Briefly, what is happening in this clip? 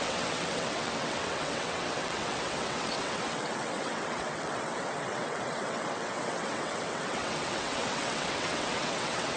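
Mountain stream rushing steadily down granite cascades and small falls.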